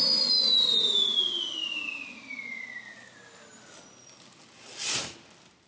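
Janvac 3800 industrial dust extractor switched off, its motor whine falling steadily in pitch as it winds down over about four seconds. A short whoosh comes near the end as the collected concrete grinding dust drops into the collection bag, which is why the extractor is switched off.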